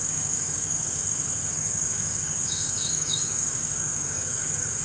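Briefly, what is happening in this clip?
Steady, unbroken high-pitched trilling of a cricket chorus.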